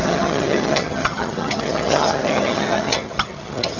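Metal ladle stirring gravy in a steel pan over a gas flame, the gravy sizzling, with the ladle clinking sharply against the pan several times.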